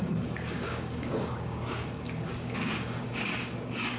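Dry, very crispy Cap'n Crunch corn-and-oat cereal being chewed without milk: soft, irregular crunches about every half second, over a faint steady hum.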